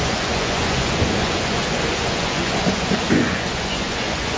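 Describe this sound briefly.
Heavy rain falling steadily in a dense hiss.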